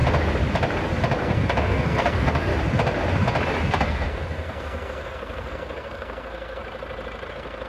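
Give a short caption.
Level-crossing bells ringing steadily while the barriers are down.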